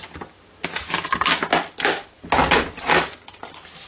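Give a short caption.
Paper craft pieces and tools handled on a desk: four bursts of rustling and clatter.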